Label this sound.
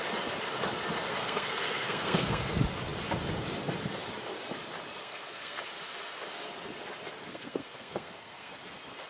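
steam locomotive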